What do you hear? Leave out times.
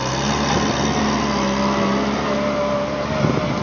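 Kubota farm tractor's diesel engine running steadily under load as it pulls a disc plow.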